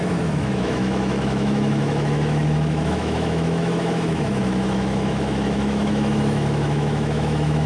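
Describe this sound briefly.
Interior sound of a LiAZ-6213.20 articulated city bus under way: its diesel engine and drivetrain run steadily, the pitch stepping down or up several times as the bus changes speed, with a faint high whine above.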